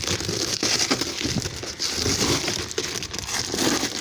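Cardboard shipping box being torn open by hand: flaps and packing tape ripping, with irregular crackling and rustling of cardboard and paper.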